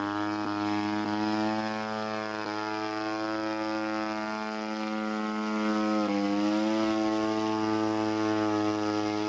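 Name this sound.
aircraft engine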